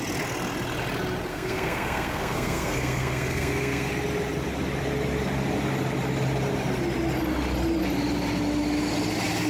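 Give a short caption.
Road traffic passing on a nearby road: cars and trucks driving by, their engine and tyre noise swelling and fading.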